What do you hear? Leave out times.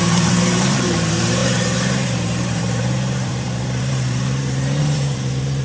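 Off-road 4x4's engine working hard as it crawls up a rocky slope, its revs rising and falling.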